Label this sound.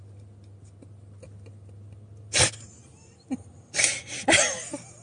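human voice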